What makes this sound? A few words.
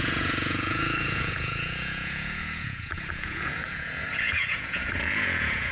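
motorcycle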